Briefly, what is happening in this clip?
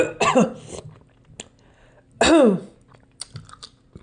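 Boiled crawfish being sucked and chewed with soft, wet mouth sounds.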